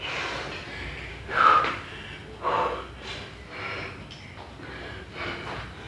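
A person breathing hard, winded from jumping rope: heavy breaths about once a second, the loudest about one and a half seconds in.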